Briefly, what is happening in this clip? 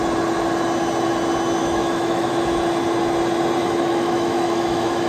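Electric air-mattress pump running steadily as it inflates the mattress: a constant hum over rushing air.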